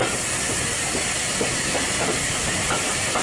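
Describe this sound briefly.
Train hauled by the Bulleid West Country class steam locomotive 34092 City of Wells running, heard from an open carriage window: a steady rushing hiss of wind, steam and rolling wheels.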